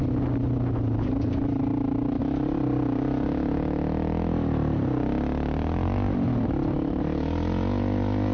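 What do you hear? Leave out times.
Motorcycle engine of an off-road go-kart running hard under load, its pitch climbing and falling back over and over as the throttle is worked and gears are changed.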